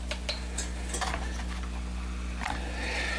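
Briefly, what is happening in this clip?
Handling of a multimeter and its test leads.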